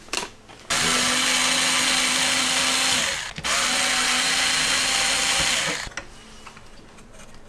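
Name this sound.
electric screwdriver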